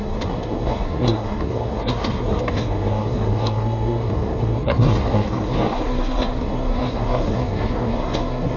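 Engine hum and road noise inside a Ford Ranger Raptor's cabin as it drives on a rutted dirt road. A few knocks and rattles come as it goes over bumps, the loudest about halfway through.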